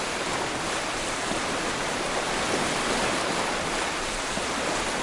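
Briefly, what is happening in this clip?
Ocean waves washing over rocks: a steady rush of surf that swells louder now and then as a wave breaks.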